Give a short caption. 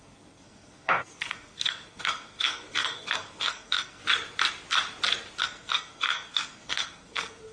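Hand salt grinder being twisted to grind seasoned salt: one sharp knock.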